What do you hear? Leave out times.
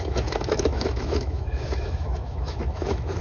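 Hands handling fire-starting materials (fatwood and cotton wool): irregular rustling, crinkling and small clicks over a low steady rumble.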